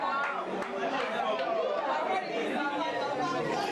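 A classroom full of students chattering, many voices talking over one another at once.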